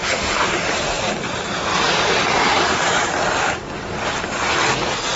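A sheet of paper being peeled up off wet acrylic paint for a monoprint, making a sticky, zipper-like crackle in several long pulls, the longest in the middle.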